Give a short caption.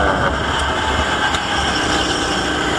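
Go-kart engine running at racing speed through an onboard camera, its pitch rising and falling faintly, under heavy wind rush on the microphone.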